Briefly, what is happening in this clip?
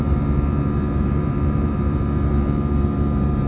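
Airbus A320's jet engines heard from inside the cabin at climb power after takeoff: a steady drone with a hum of several steady tones that holds level throughout.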